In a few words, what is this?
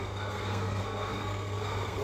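drill press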